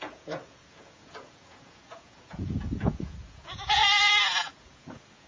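Goat bleating twice, each call about a second long with a quavering pitch: the first about three and a half seconds in, the second starting near the end. A low scuffling sound comes just before the first call.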